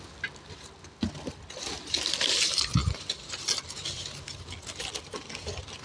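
Apple-tree leaves and twigs rustling as they are brushed and handled, with scattered small clicks and a couple of soft knocks against the branches.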